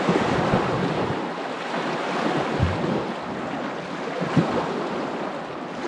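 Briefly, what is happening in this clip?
Water of the Bukhtarma River making a steady, even rushing noise.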